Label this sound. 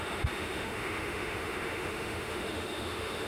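insects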